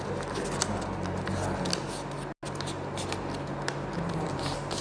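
Origami paper being folded and creased by hand: soft rustling and crinkling with small crisp clicks, over a steady low hum.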